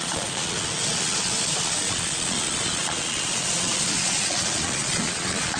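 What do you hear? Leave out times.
Spaceline II machine running with a steady hum and hiss and occasional high whistling tones.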